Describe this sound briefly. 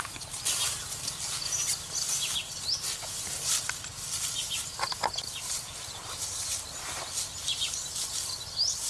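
Small birds chirping in short rising calls over woodland ambience, with scattered crunches and rustles of footsteps through dry undergrowth. One sharp snap.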